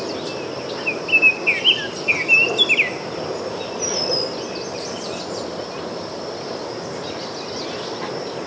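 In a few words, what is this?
bird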